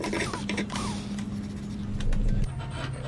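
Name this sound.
chisel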